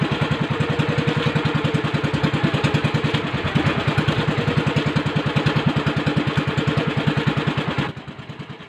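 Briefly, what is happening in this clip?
Small engine running steadily at a constant speed, its firing pulses closely and evenly spaced.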